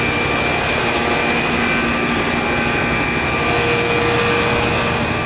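Groundwater remediation treatment equipment running loudly inside its enclosure with the doors open: a steady machine noise carrying a steady high tone. Near the end the insulated doors swing shut with a couple of small knocks, and the noise drops sharply as the enclosure muffles it.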